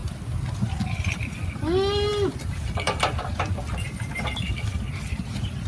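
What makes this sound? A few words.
goat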